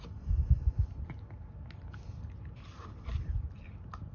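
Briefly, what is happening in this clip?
A kitten chewing and biting at a piece of meat held in a person's fingers: soft, quiet chewing with many small clicks, and a few dull thumps.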